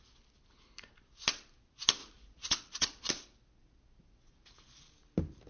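Plastic spice jar shaken as a home-made shaker: the dried spices rattle inside in a handful of short, crisp shakes. Near the end there is one low thud.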